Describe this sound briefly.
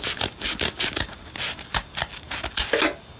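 Scissors cutting through the edge of a paper envelope.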